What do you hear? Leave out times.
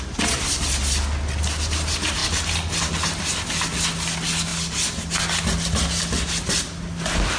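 Cloth rag rubbing and wiping over the bare, weathered timber of a wooden bench backrest, a soft scraping hiss that comes in spells.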